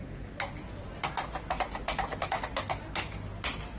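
A quick, irregular run of about a dozen sharp clicks or taps, crowded together in the middle of the stretch, over a faint low background hum.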